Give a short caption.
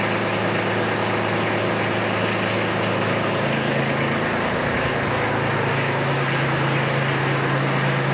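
Kubota B2601 compact tractor's three-cylinder diesel running steadily while it drives the hydraulics that angle the plow blade.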